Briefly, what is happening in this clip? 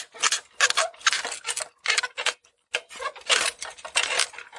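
A squeaky, rattling bicycle.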